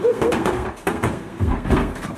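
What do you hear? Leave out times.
Skateboard wheels rolling and clattering on a hollow plywood mini ramp, with repeated knocks of the board.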